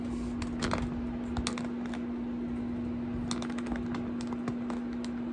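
Scattered light clicks and taps of hands handling plastic packaging and small items on a tabletop, over a steady low hum.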